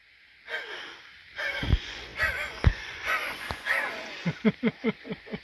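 A man's excited exclamation, then a quick run of breathy laughter, about six short pulses, near the end. A single sharp knock sounds about two and a half seconds in.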